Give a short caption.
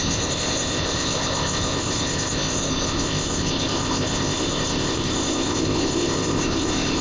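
1000 W automatic laser welding machine welding a bearing shaft.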